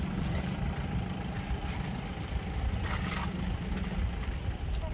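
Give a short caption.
A motor vehicle engine idling steadily, a low constant rumble with a faint steady hum above it.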